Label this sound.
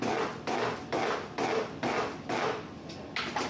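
dough docker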